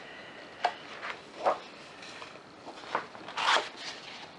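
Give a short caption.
Sheets of patterned scrapbook paper being handled and turned over by hand: a few short, irregular rustles and scrapes of paper sliding over paper.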